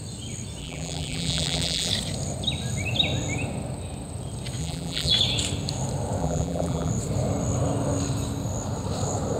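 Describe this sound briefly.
Rural outdoor ambience: a steady high, pulsing insect trill over a low rumble.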